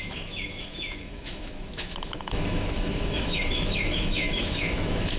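A bird calling faintly in two quick runs of four or five repeated chirps, one near the start and one about three and a half seconds in, with a few faint clicks in between.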